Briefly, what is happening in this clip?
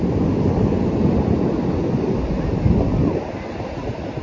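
Sea surf breaking and washing up the beach, a steady rushing with wind buffeting the microphone.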